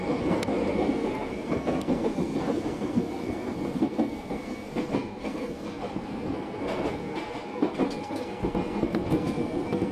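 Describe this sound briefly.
Electric commuter train's traction motors whining as it accelerates out of the station.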